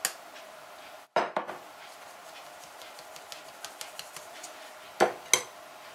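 Light tapping and clinking of a metal mesh sieve while flour is sifted into a glass bowl. In the second half, sharper clinks come as a spoon stirs the flour into the batter against the glass bowl.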